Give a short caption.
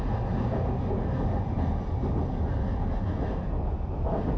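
Yamanote Line electric commuter train running along the track, heard from inside the carriage: a steady rumble of wheels on rail.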